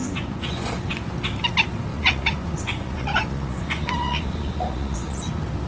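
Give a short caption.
Long-haired tabby cat chattering at birds seen through a window: bouts of quick clicking and short squeaky chirps, broken by pauses.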